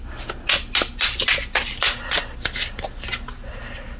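A tarot deck shuffled by hand: a series of sharp card slaps and flicks, irregular, about three a second.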